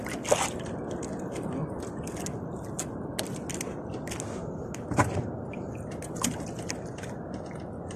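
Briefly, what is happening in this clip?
Steady wash of sea water around a small fishing boat, with scattered light clicks and a few louder knocks from a longline and gear being handled at the gunwale.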